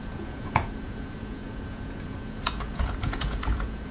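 Typing on a computer keyboard: a single click a little under a second in, then a quick run of keystrokes in the second half.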